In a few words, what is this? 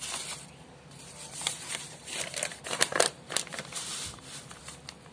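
paper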